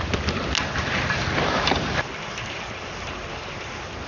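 A lure cast on a spinning rod: rustling handling noise with one sharp click just under a second in. From about two seconds in, only faint steady wind.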